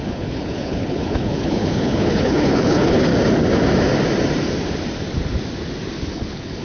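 Ocean surf breaking and washing up the beach close by, swelling to its loudest about halfway through and then easing off.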